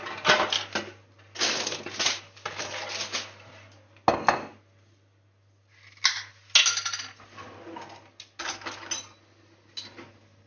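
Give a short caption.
Food-prep handling noise at a kitchen counter: plastic packaging crinkling as a pizza base is unwrapped, with clatters and clicks from a baking tray and utensils, coming in irregular bursts with short pauses.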